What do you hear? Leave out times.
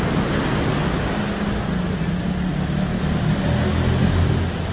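Sea surf washing at the mouth of a sea cave: a steady rushing noise, with a low drone underneath that shifts in pitch a few times.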